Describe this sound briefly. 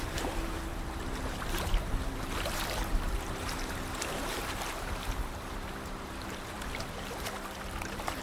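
Water rushing and splashing along the hull of a monohull sailboat running downwind under its jib, a soft uneven wash.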